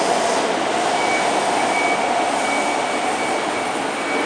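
Old-generation SMRT metro train running along an elevated viaduct: a steady rolling rumble with a faint thin high whine that comes in about a second in.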